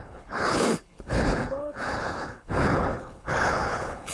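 A person breathing heavily and fast: about five or six loud, gasping breaths, each under a second, with a brief voiced groan near the middle.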